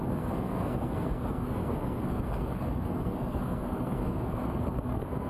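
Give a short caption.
A 50cc moped's small engine running steadily at cruising speed, mixed with a dense, steady rush of wind noise on the onboard microphone.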